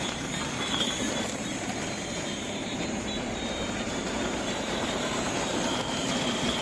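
Battery-powered plastic toy trains running around plastic tracks, their small motors and wheels making a steady whirring.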